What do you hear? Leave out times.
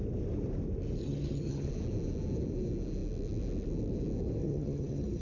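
Loud, steady low rumble of wind buffeting a boat-mounted camera microphone, mixed with the boat's motor running.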